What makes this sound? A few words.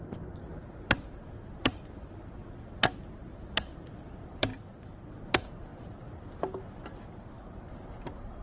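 chopping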